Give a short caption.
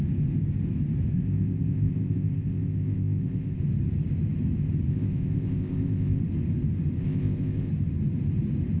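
Jet airliner cabin noise heard from a window seat while climbing after takeoff: a steady, loud, low rumble of the engines and airflow with a faint hiss above it.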